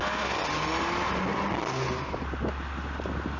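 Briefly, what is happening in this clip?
Mercedes-AMG A45's turbocharged 2.0-litre four-cylinder pulling and revving, its note rising and falling a few times.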